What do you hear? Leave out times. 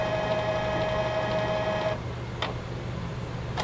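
Canon G1010 ink-tank printer running a deep-cleaning cycle on its color print head.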